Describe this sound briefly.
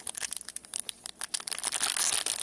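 Plastic foil wrapper of a trading card pack crinkling in gloved hands as it is worked open.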